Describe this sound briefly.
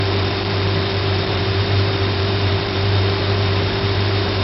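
Steady low electrical hum with an even hiss over it, unchanging throughout.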